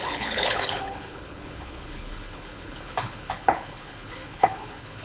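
Dry penne pasta poured into a steel pot of boiling water, a short splashing rattle in the first second, then the water bubbling steadily with a few light clicks against the pot near the middle.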